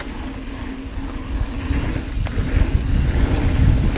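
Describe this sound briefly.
Mountain bike rolling fast down a dirt trail: tyres running over the dirt and the bike rattling, with heavy wind rumble on the camera microphone. Sharp knocks and clatters come through several times as the bike hits bumps and roots.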